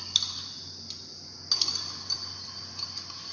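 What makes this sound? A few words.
glass stirring rod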